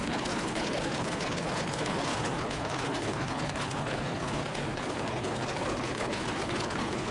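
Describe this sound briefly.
Rocket engines at liftoff in a launch recording: a loud, steady, dense noise with a low rumble.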